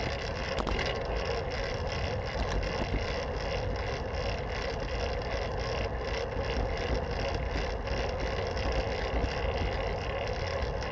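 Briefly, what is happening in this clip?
Steady tyre and wind noise of a fixed-gear bicycle rolling along pavement, picked up by a camera mounted on the handlebars.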